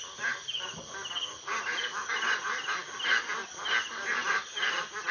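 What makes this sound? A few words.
duck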